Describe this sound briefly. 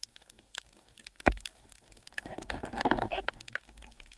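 Muffled underwater sound inside a camera housing.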